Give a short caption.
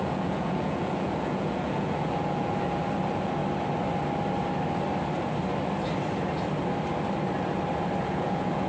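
Steady cabin noise aboard a Boeing 777-300 airliner: a dense, unbroken rumble, with a faint high steady tone that drops in and out.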